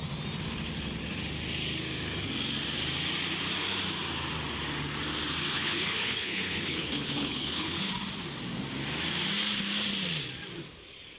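Light Modified class pulling tractor's engine running at full throttle under load during a pull, with a high whine that climbs over the first few seconds. The engine note wavers as the pull goes on, then the throttle comes off about ten and a half seconds in and the sound drops away.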